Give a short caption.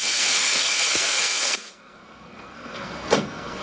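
Handheld plasma cutter cutting through steel bar stock.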